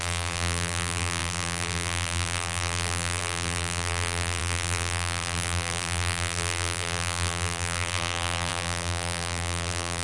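Chicken pieces with tomatoes and onions sizzling in a pot, an even hiss over a steady low hum.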